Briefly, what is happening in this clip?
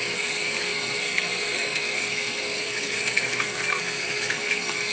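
Espresso trickling from the portafilter of a 1996 brass La Pavoni lever espresso machine into a ceramic cup as the lever is pressed down, heard as a faint steady hiss with a constant low hum.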